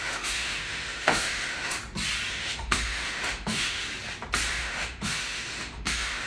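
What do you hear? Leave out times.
Hand squeegee rubbing etched-glass vinyl film down onto a window pane in repeated short strokes, mixed with the crinkle of the paper backing being peeled away.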